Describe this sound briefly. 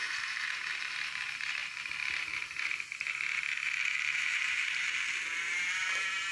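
Battery-powered toy locomotive running on wooden track: a steady high whine from its small motor and gears.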